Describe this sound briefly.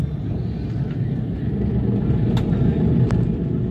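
A motor vehicle's engine running steadily while driving along a road, with road and wind noise.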